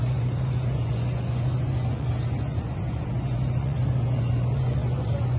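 A steady low mechanical hum with a constant hiss over it.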